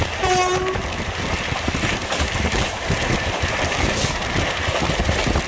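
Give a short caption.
Locomotive horn of an express train running through a station at full speed, heard from an open coach door.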